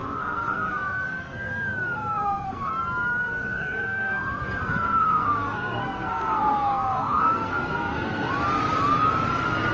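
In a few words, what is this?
siren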